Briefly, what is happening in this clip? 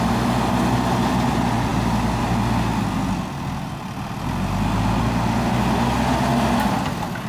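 JCB 3DX backhoe loader's diesel engine working under load as the front bucket pushes soil, its revs rising and dropping back again and again.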